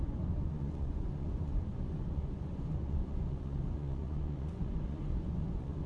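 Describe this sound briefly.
Steady road noise inside a moving car: engine and tyres running on a rain-wet road, an even low rumble with no change in pace.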